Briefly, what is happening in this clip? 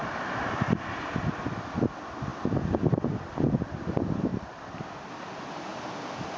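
Steady rush of wind on the microphone mixed with road traffic noise.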